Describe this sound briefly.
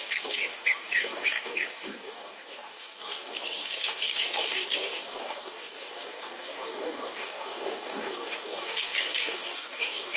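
Birds chirping and twittering in quick short notes, over a thin high insect whine that comes and goes in spells.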